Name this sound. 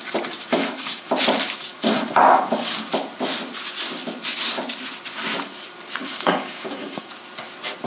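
paper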